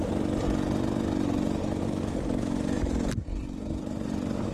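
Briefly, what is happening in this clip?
KTM 300 XC-W two-stroke dirt bike engine running while being ridden, its note holding fairly steady.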